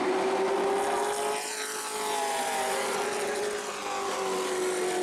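Race truck's engine running as it drives past on the oval. Its note rises and then falls in pitch as it goes by.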